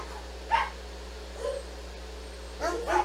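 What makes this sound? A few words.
dog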